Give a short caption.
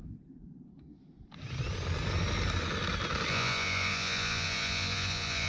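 Cordless drill running at speed as a larger bit drills a hole through the wall of a well casing.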